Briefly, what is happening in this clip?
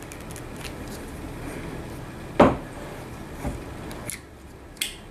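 Handling of a Westernfield .22 bolt-action rifle's steel action as the small bolt-release catch at the back of the receiver is pressed down.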